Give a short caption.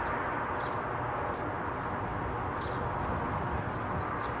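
Outdoor ambience.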